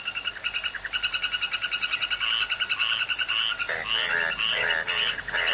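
Male frogs of several species croaking together in advertisement calls. A fast pulsing trill runs throughout, and about three and a half seconds in it is joined by louder, lower croaks repeating about twice a second.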